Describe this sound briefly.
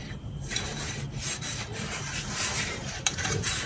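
A sponge scrubbing a glass dish at a sink: faint, uneven rubbing that comes and goes.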